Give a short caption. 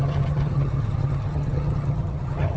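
Navistar DT360 diesel engine of a 1988 International dump truck pulling away under load, heard from inside the cab.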